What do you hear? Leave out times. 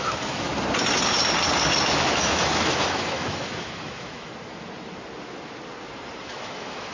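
Wooden roller coaster train rumbling and clattering along its wooden track.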